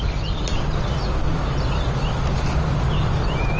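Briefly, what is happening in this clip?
Small birds chirping, with many short rising notes scattered throughout, over a steady low background noise.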